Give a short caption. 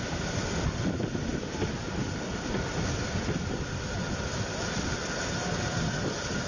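Steam tank locomotive and its coaches passing, with a loud steady hiss of steam and wheels clicking over the rail joints.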